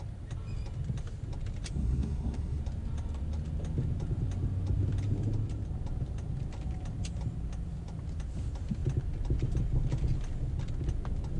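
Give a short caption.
Engine and road noise heard from inside a moving truck.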